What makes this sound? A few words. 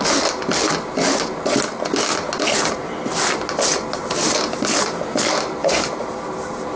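lint roller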